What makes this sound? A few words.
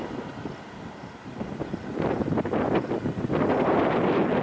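vehicle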